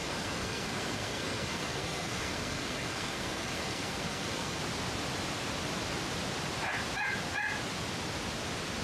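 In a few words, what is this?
puppy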